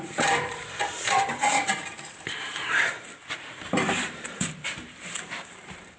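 Rusty steel parts of a fertilizer spreader's cardan driveshaft clanking and knocking together: about half a dozen irregular metallic hits with a short ring, the loudest about half a second in.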